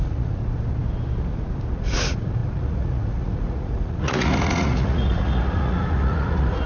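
A steady low hum with a short whoosh about two seconds in, then a single sharp, loud bang a little after four seconds, followed by faint lingering ringing tones.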